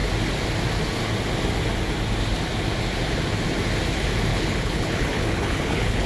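Small waves washing and breaking onto a rocky shore, over the steady low hum of a running engine.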